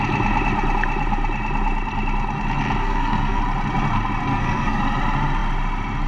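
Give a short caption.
Mercedes-Benz Vito van being driven: a steady run of engine and road noise, with the engine pitch gliding up and down a few times.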